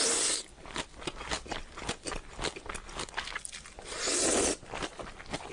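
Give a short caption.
Close-miked eating of cold raw-fish noodle soup.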